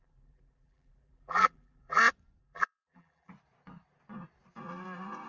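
A duck quacking: three loud, sharp quacks about half a second apart, followed by a few softer, shorter calls. Near the end a longer, lower drawn-out animal call begins.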